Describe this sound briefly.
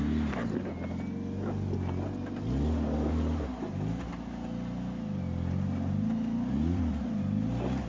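Jeep Wrangler YJ's 2.5-litre four-cylinder engine revving up and down repeatedly in short rises and falls under off-road load.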